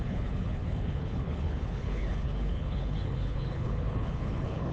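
Busy street traffic: a steady rumble of motorbike and car engines passing close by, with a brief faint high tone about three seconds in.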